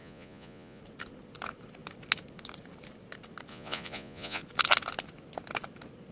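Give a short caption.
Packaging being torn open and crinkled by hand: irregular rips and crackles.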